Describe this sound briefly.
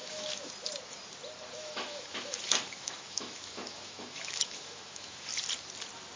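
Small birds bathing in a shallow terracotta birdbath.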